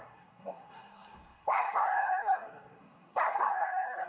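Dog giving high, wavering whining cries of excitement: a short yelp under a second in, then two long warbling cries of about a second each. The excitement is at its owner coming home.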